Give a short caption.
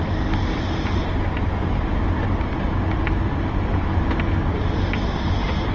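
Electric mobility scooter driving along a paved path: a steady low rumble of motor and tyres on tarmac, with wind on the microphone and scattered light clicks from small bumps.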